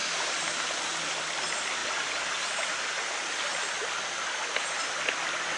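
Creek water running steadily over shallow rapids, with two faint clicks about four and a half seconds in.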